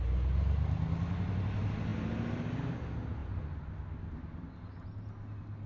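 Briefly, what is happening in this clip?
A car engine accelerating away.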